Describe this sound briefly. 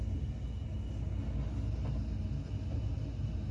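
A train running along the track, heard from the driver's cab.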